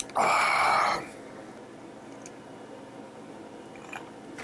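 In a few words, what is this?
exhale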